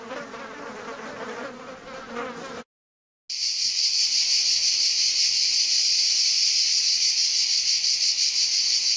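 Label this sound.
insects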